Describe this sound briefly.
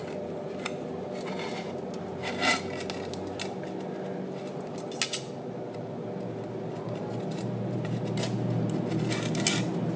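Glass plates and a steel dish being handled, giving scattered light clinks and taps over a steady hum.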